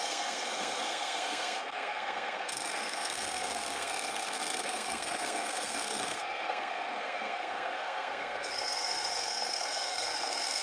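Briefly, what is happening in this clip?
A homemade wood lathe spins a wooden mug blank while a hand-held turning tool cuts into it. The cutting makes a steady scraping hiss over the lathe's even hum, broken by brief pauses when the tool comes off the wood.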